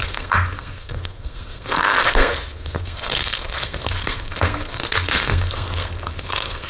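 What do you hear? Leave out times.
Blocks of MagKing gym chalk topped with cornstarch, holi powder and glitter being crushed by hand, crumbling and crunching in irregular bursts of crackles.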